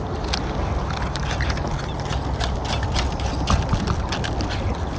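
Baitcasting reel being cranked and the rod handled, giving a run of irregular light clicks and knocks over a low steady rumble.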